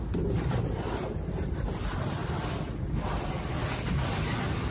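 Wind buffeting the microphone, a rushing noise that swells and eases, with one sharp knock about a third of a second in.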